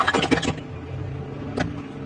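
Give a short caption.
A car tyre rolling over and crushing small brittle objects: a run of sharp crunches and cracks in several separate clusters, over a low steady hum.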